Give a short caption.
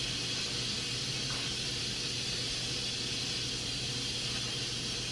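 Instant Pot electric pressure cooker venting pressurised steam through its release valve, held open with a utensil, in a steady loud hiss: the pressure is being released after cooking.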